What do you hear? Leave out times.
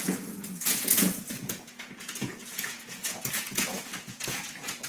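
Two Pekingese dogs scuffling in a play-fight that stays short of a real fight.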